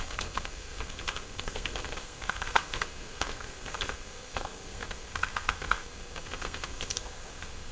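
Computer keyboard being typed on: short, irregular bursts of keystroke clicks as shell commands are entered, over a low steady hum.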